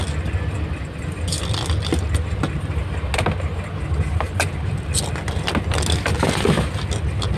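Kittens scuffling on a tiled floor with a small plastic ball: scattered light clicks and taps at irregular intervals from paws, claws and the ball, over a low steady hum.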